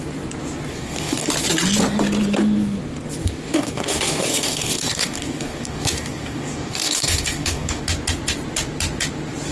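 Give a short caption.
Plastic fidget toys and a crinkly plastic packet handled on a fabric surface: scattered crinkling and light clicks.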